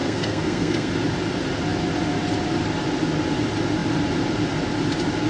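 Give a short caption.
Steady drone of a stationary police patrol car running, engine and air-conditioning fan, heard through its dashcam microphone, with a few faint ticks.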